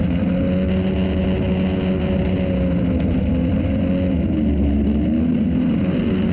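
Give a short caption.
Jet-drive outboard motor on a jon boat running under way. The engine note is steady but dips and recovers briefly a few times, over a constant rush of water.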